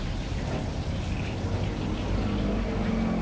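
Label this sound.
traffic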